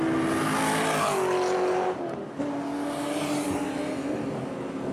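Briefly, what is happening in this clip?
Time attack race cars' engines running hard on a circuit, several cars passing one after another.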